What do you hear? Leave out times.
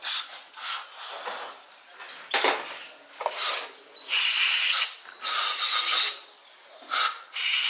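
A Kia Picanto throttle body being cleaned with carburettor cleaner.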